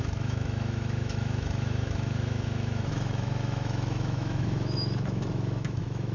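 Riding lawn mower's small engine running steadily while towing a wagon over rough woodland ground, its note shifting and growing stronger about two and a half seconds in, with a few sharp knocks from the bouncing wagon.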